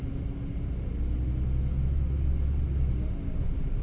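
LiAZ 5292.22 city bus under way, heard from inside the passenger cabin: a steady low engine drone over road noise, easing off a little past three seconds in.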